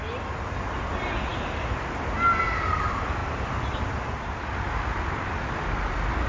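Outdoor field ambience: a steady low rumble under a soft hiss, with a few faint bird chirps about one and a half to two and a half seconds in.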